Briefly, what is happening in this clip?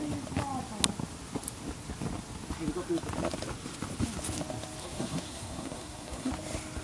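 Snow crunching irregularly under footsteps and hands as people walk about in deep snow and pack it, with faint voices now and then.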